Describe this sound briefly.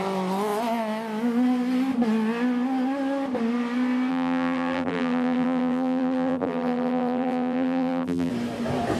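Rally car engines running hard at full throttle, one car after another.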